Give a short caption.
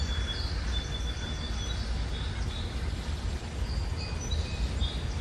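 Birds calling outdoors.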